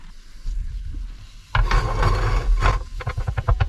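Beef mince sizzling in a hot griddle pan. A little under two seconds in, the sizzle jumps louder as a wooden spatula starts breaking up the mince, then gives way to a run of quick scraping strokes against the pan.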